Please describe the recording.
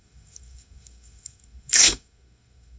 Sound effects > Objects / House appliances
CLOTHRip-Samsung Galaxy Smartphone Velcro, Golf Glove Nicholas Judy TDC
A golf glove velco rip.